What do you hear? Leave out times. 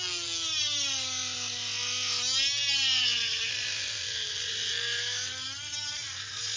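Dremel rotary tool cutting a headlight projector shroud. Its high whine repeatedly sags and recovers in pitch as it bites into the shroud.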